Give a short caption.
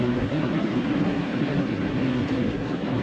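Steady engine and road noise of a vehicle on the move, even and unbroken.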